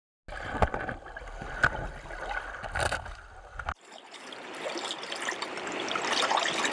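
After a second of silence, the muffled churn of river water heard from underwater, broken by three sharp knocks. About two thirds of the way in it cuts to the open-air hiss of a shallow river's current running over a stony bottom, growing louder.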